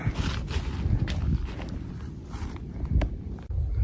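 Footsteps through dry fallen leaves on a forest floor, irregular and soft, with low rumble of wind or handling on the microphone.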